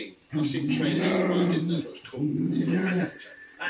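A dog growling twice in long, steady growls, the first about a second and a half long and the second about a second, while she plays with a treat.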